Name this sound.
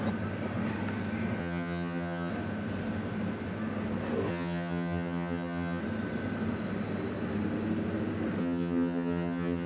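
machine hum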